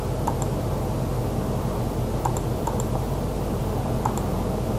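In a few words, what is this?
computer clicks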